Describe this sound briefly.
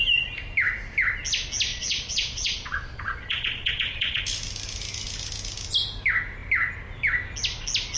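A small songbird chirping and trilling: quick runs of short, sharp, falling high notes, with a couple of brief buzzy phrases, heard faintly.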